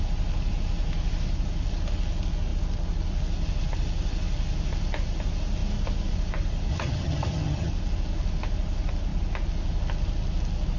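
Freightliner Coronado semi truck's diesel engine idling with a steady low rumble, while a spatula clicks and scrapes against a pan as stir-fry vegetables are stirred.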